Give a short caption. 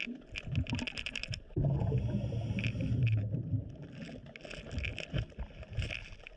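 A scuba diver's own breathing through the regulator, heard underwater: a hissing inhale.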